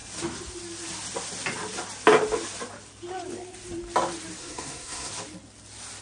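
Thin plastic carrier bag rustling and crinkling as empty plastic PET bottles are handled and put into it, with two sharper knocks, about two and four seconds in, the first the louder, as bottles go into the bag.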